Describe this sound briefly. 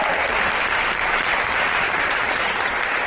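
Audience applauding after a brass choir performance.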